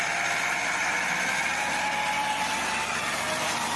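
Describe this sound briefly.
Tractor engine running steadily.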